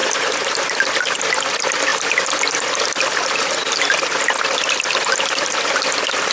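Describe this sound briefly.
A small, calm river flowing steadily, an even rush of water with many small, sharp plinks and trickles over it.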